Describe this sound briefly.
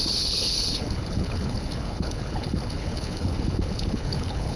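Underwater ambience picked up through a sealed camera housing: a steady hiss with scattered faint clicks and one sharp click.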